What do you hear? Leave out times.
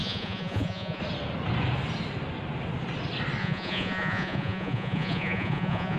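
Birds calling outdoors.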